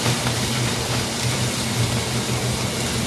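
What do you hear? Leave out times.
Frozen bell pepper strips sizzling steadily in hot canola oil in a cast iron skillet, the sizzle driven by the ice and moisture on the frozen peppers hitting the hot fat.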